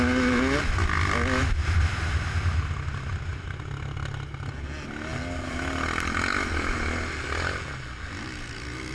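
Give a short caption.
Off-road vehicle engines revving, the pitch climbing and dropping repeatedly as they labour, over a steady low rumble.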